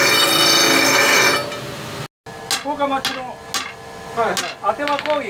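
Iron pressed against a large power grinding wheel, a loud steady grinding noise with a ringing whine, which stops about one and a half seconds in. After a brief silence, a series of sharp metal-on-metal taps about half a second apart as hot steel is worked at the anvil.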